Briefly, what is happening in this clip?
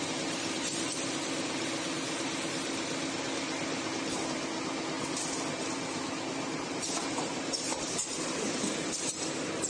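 Wooden coffee stirrer packing machinery running: a steady mechanical hum under dense clattering and hiss, with scattered clicks.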